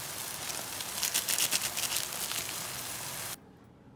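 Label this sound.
noodle packet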